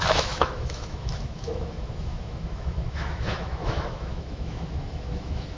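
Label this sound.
camera handling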